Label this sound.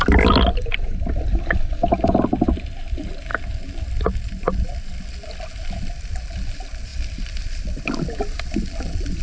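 water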